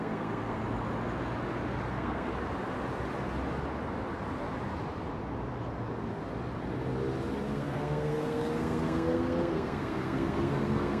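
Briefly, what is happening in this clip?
Steady road traffic: cars passing close by one after another, a continuous mix of engine and tyre noise.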